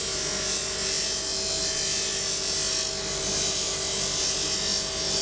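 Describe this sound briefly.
Electric bench motor spinning a sanding disc.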